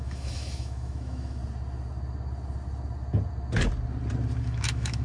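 Minivan engine idling, a steady low hum heard from inside the cabin. About three and a half seconds in come two sharp knocks close together, then a few light clicks near the end.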